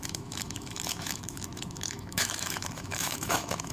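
A foil trading-card pack from a Panini Legacy football box being torn open and its wrapper crinkled: small crackles throughout, with louder rustling about two seconds in and the sharpest crackle near the end.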